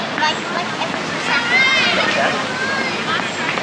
Unnamed Road, Belfast, UK - Botanic Gardens-Exit Strategies Summer 2021
Recording of people engaged in a conversation, children running and shouting around, strollers being pushed, sports activities being played in the green space, bicyclists and their bells, and a calm natural setting with the bird chirps.